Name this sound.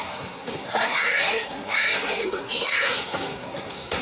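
children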